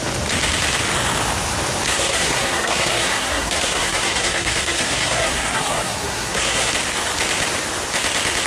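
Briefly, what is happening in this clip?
Bursts of rapid automatic machine-gun fire, recorded from a WWII-era weapon.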